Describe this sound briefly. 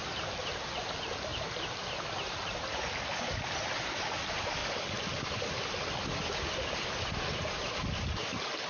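Shallow stream flowing steadily over stones, a continuous rushing babble, with a few brief low thumps.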